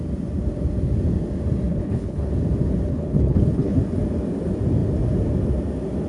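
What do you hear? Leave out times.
Loaded Eaos open coal wagons of a heavy freight train rolling past.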